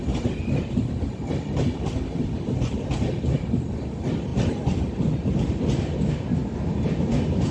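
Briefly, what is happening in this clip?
Passenger coaches of an Indian express train rolling past close by as it pulls into the station, a steady loud low rumble with wheels clicking over the rail joints.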